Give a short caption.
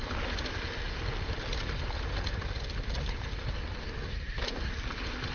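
Mountain bike rolling fast over a dirt singletrack: a heavy low rumble of tyres and wind on the camera microphone, with frequent short rattles and clicks from the bike over rough ground.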